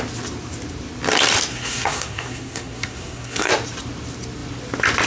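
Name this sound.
playing cards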